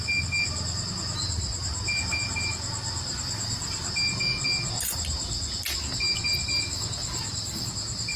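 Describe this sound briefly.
Insects trilling steadily at a high pitch.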